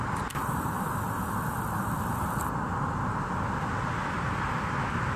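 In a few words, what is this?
train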